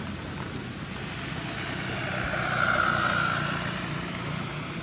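A passing vehicle: its noise swells to a peak about three seconds in and then fades, over a steady low hum.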